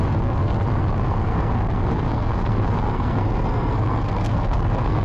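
Steady road and engine noise inside a moving car's cabin, deep and even, with a few faint clicks.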